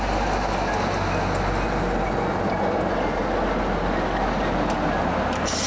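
Steady low mechanical rumble, with a short blast of compressed air from an air gun about five and a half seconds in, blowing out the inside of the injector bore before the injector is fitted.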